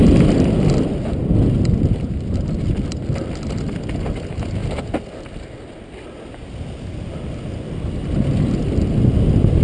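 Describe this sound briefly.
Wind buffeting a helmet camera's microphone together with the rumble and rattle of a downhill mountain bike's tyres and frame over a rocky dirt trail at speed.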